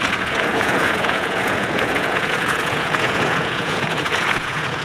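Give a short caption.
Cannondale mountain bike rolling downhill on a gravel single-track, its tyres crunching and the bike rattling over loose stones in a steady crackle.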